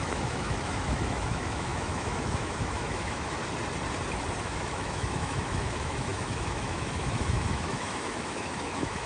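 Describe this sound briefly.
A steady low rumble of traffic under the continuous splash of a fountain's water falling into its pool.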